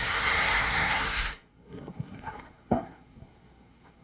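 DeWalt cordless drill running at full speed, boring a countersunk pilot hole through plywood, then cutting off about one and a half seconds in. A few light knocks follow.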